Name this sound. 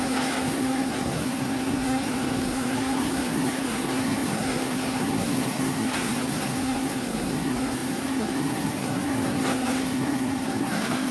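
grain mill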